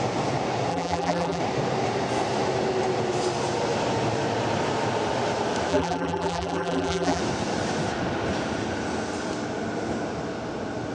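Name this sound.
train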